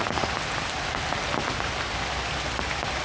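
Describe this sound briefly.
Rain falling steadily, with frequent sharp, irregular drop hits close by.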